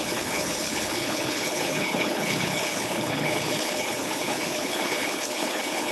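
Engine flywheel spinning on a lathe with sandpaper pressed against its clutch friction face: a steady sanding hiss over the running of the lathe. The face is being smoothed so the clutch lining does not wear quickly.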